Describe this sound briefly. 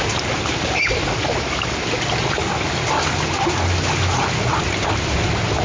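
Muscovy ducks dabbling and wading in shallow trickling water, with many small splashes and clicks and a few short, soft calls.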